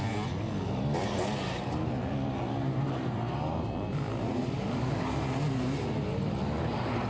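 Several sidecar motocross outfits' engines revving hard, their pitch rising and falling as the crews accelerate and brake through the dirt corners, with a brief hiss about a second in.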